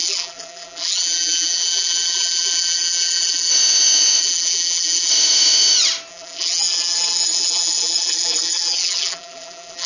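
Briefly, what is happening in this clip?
Motor drive of a model Caterpillar 789C haul truck whining as it raises and lowers the dump bed again and again.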